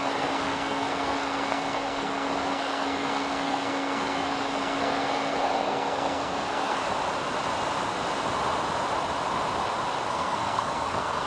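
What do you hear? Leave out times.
Steady whir of the SkyHunter's electric motor and pusher propeller with rushing air, recorded in flight.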